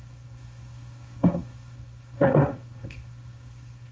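A few short knocks as a painted panel is handled and set down in a plastic tub: one about one and a half seconds in, a louder double knock a second later, and a small tick after it. A faint steady low hum runs underneath.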